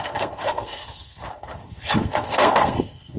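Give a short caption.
Soffit panel being slid and pushed up into place under a barn eave: rubbing and scraping of the panel in its channel.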